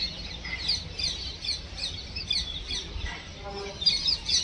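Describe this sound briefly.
Small birds chirping in a quick, steady run of short high notes.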